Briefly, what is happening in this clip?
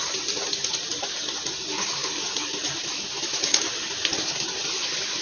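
Breaded chicken fingers frying in shallow hot oil in a pan: a steady sizzling hiss with scattered small crackles.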